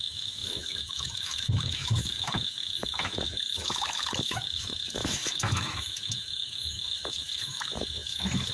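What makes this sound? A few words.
cast net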